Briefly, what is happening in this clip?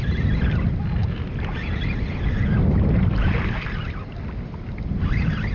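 Wind buffeting the microphone in low, swelling and fading gusts, with water splashing against a fishing kayak's hull as it moves through choppy sea.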